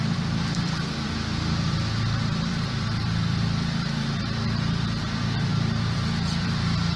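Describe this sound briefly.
Steady low mechanical hum with an even hiss above it, unchanging throughout.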